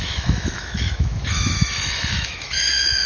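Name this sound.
gull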